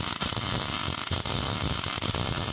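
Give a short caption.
MIG welder arc crackling steadily as one continuous bead is run on quarter-inch steel plate.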